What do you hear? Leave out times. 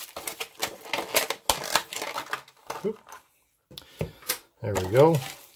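A thin plastic bag crinkling as a TV remote is slid out of it and handled, with a few sharp clicks and knocks.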